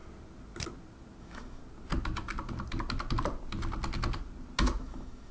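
Typing on a computer keyboard: a single click about a second in, then a quick run of keystrokes from about two seconds in, and one louder stroke near the end.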